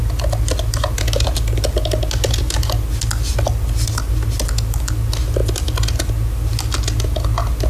Sound effects > Objects / House appliances
Clicking and clacking of keyboard typing